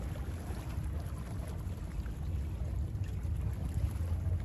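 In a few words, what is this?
water waves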